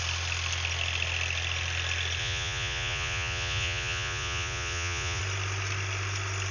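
An engine running steadily: a constant low drone with a hiss above it, which cuts off suddenly near the end.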